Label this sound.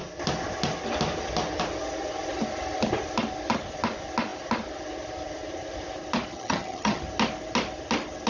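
hammer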